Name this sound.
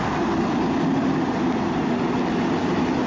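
fire engine siren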